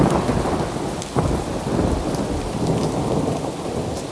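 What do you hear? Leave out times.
Steady rain with two long rolls of thunder.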